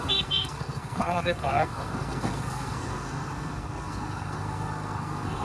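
Small engine of a motorised two-wheeler running steadily as it is ridden, a low continuous rumble with road noise.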